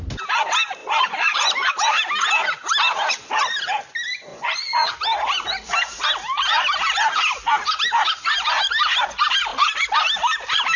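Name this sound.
dog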